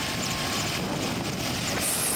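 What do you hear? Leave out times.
Mil Mi-35 military helicopter shutting down: the whine of its twin turbine engines slides steadily down in pitch as they spool down and the rotor slows, and the overall noise fades gradually.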